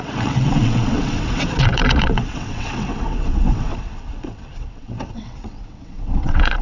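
Canoe being launched from the bank and boarded: thumps and sharp knocks on the hull, the loudest about one and a half seconds in and another near the end.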